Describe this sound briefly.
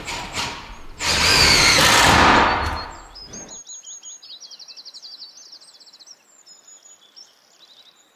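A few sharp knocks.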